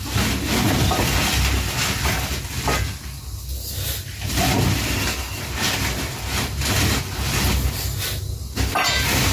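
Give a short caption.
Scattered knocks and clinks of a small metal cup and containers being handled against a steel tray and a plastic bucket while flour is scooped out.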